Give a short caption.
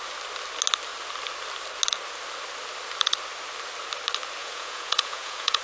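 Termites in wood sending communication signals, picked up by a high-sensitivity vibration recording.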